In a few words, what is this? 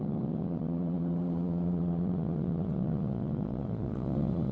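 tugboat engine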